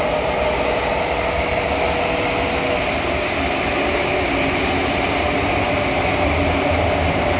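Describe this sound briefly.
Inside a CT251 metro train car running through a tunnel: steady rumble of the train in motion.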